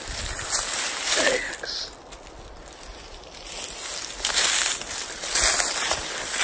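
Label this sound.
footsteps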